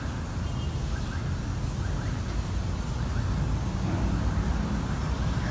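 Steady outdoor background hiss with a low rumble, and a few faint short bird chirps between about a half and two seconds in.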